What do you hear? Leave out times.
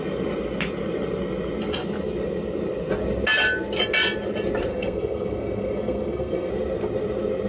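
A homemade steel barrel wood stove being loaded with firewood.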